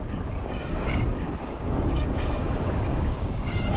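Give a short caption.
A mountain bike descending fast on snow.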